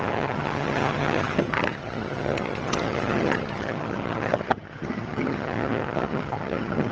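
Wind buffeting the microphone and sea water washing around a small fishing boat, a steady rushing noise with a few faint clicks.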